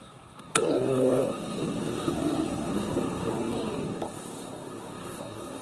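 A toggle switch clicks once about half a second in, and a solar-powered water pump's small electric motor starts and runs with a steady hum; about three and a half seconds in its tone shifts and it drops a little in level.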